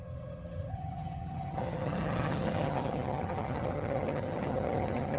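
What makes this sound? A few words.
level crossing alarm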